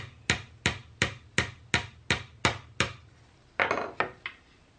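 Small chasing hammer tapping a metal pin into a wooden rifle stock: about ten light, evenly spaced taps at just under three a second, then a short cluster of knocks about four seconds in. The taps are kept gentle so as not to crack the stock, and no crack is heard.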